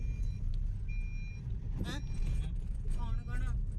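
Car cabin noise while driving: a steady low rumble from the moving car. Two short high beeps sound about half a second apart near the start, and brief voices come in around the middle and near the end.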